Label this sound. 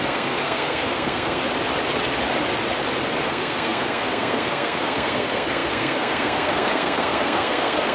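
running water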